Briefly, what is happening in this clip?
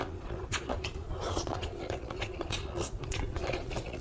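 Close-miked chewing and biting as a man eats spicy chicken leg curry and rice by hand: wet mouth clicks and smacks with occasional crunches, irregular all through, over a faint steady hum.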